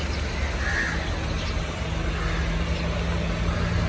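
Small Datsun hatchback's engine running at low speed as the car creeps along, a steady low hum. A crow caws faintly a few times, most clearly about a second in.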